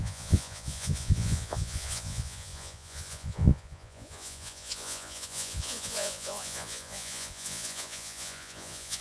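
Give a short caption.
A ridden horse stepping about on dry crop stubble, with a low rumble and two sharp thumps.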